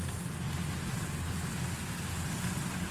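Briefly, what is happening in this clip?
Kubota DC-93 rice combine harvester running steadily under load as it cuts and threshes standing rice: a constant diesel engine hum with an even mechanical hiss over it.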